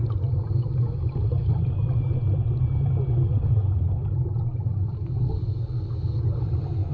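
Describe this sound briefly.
Steady, muffled low rumble of water heard with the microphone underwater, with fainter watery swishes coming and going above it.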